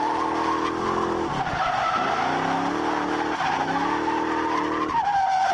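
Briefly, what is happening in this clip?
Fox-body Ford Mustang's 5.0-litre 302 V8 revving hard through a drift run, heard from inside the car, with the tyres squealing in a long wavering tone.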